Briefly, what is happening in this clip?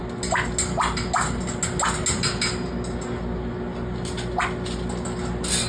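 African grey parrot making short, sharp popping noises with its beak and tongue.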